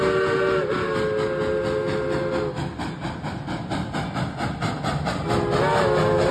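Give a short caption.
Steam locomotive No. 425, a 4-6-2 Pacific, working hard as it pulls away, with its exhaust chuffing rapidly and rhythmically. Its chime whistle sounds two long blasts.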